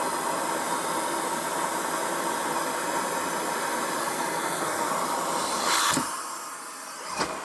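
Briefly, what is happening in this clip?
Vacuum cleaner running steadily, its suction rushing at a hose opening set into a cardboard box.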